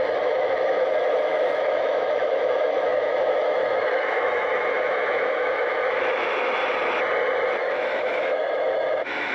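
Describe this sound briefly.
Loud, steady static hiss from a CB radio's speaker, its tone shifting a few times.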